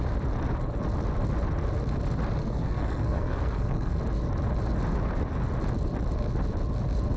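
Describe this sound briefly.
Steady wind rush buffeting the microphone, with a low road rumble, from a camera on a moving bicycle.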